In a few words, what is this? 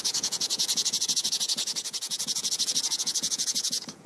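sandpaper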